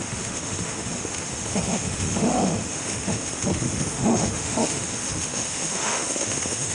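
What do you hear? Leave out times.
A dog sled running along a snow trail.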